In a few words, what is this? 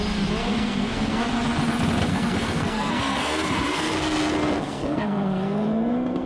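race car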